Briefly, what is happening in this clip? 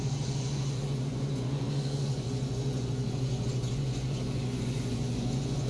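Zero-turn riding mower's engine running steadily under load while mowing, a constant low drone with no change in speed.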